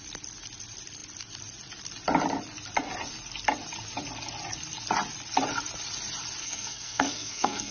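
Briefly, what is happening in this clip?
Sliced onions sizzling in hot oil in a metal pan.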